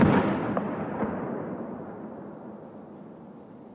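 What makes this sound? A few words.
fireworks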